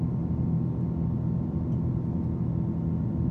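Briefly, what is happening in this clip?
Boeing 777-200's Pratt & Whitney turbofan engines heard from inside the cabin over the wing, running steadily at climb power.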